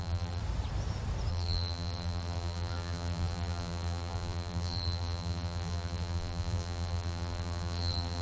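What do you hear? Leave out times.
Forest ambience.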